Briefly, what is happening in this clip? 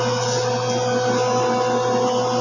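Steady machine hum made of a low drone and a few held tones.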